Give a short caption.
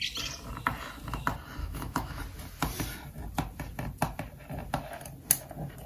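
Kitchen scissors snipping through a stack of thin warqa pastry sheets, with light clicks of the blades and papery rustling as the sheets are handled.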